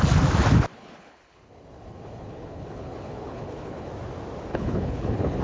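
Strong wind buffeting the microphone with a deep rumble, cutting off abruptly about a second in. A faint, steady rushing noise then fades in and grows slowly louder.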